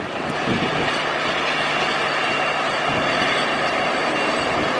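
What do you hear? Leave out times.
Steady rumble of a train on the tracks, with faint rail clatter and a few thin steady whines.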